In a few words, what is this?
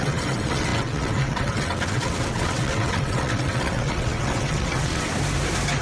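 pellet mill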